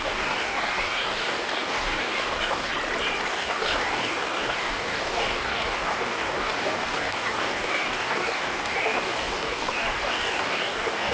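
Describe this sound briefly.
Woodland stream running over rocks: a steady rushing babble of water.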